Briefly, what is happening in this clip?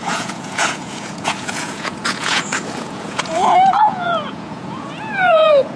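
Weeds being torn out of dry, gritty soil by hand, heard as scattered scratching and crunching.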